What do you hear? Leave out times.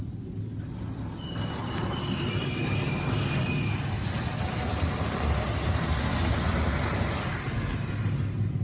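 Coleman Hanna FusionX tunnel car wash equipment working on a car, heard from inside the car: a steady low rumble under a hiss of machinery and water, with faint high squeaks a few times.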